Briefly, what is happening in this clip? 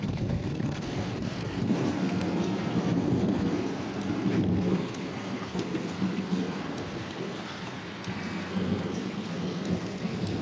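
Hailstorm: heavy rain and marble-sized hail pelting down, a dense continuous rush dotted with many small sharp ticks, swelling louder a few times.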